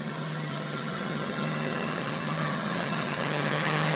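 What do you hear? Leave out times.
International sand truck's diesel engine working hard as it struggles for grip on an icy hill.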